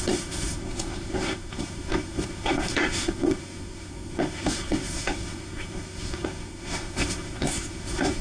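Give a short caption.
Irregular knocks and thuds of heelys shoes stepping and landing on a hard floor, over a steady electrical hum.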